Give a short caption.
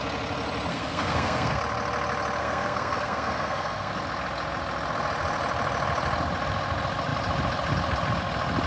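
Scania T93 truck's diesel engine idling steadily just after being started.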